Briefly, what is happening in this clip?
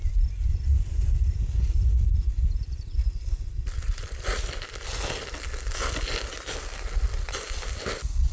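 Meat sizzling in a small grill basket over a wood campfire, a steady high hiss that comes and goes in long stretches, with scattered sharp crackles.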